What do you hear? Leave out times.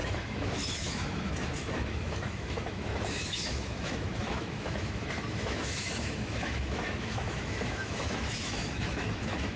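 Freight train cars rolling past close by: a steady low rumble of steel wheels on the rail with clickety-clack over the joints.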